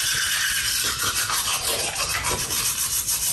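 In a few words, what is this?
toothbrush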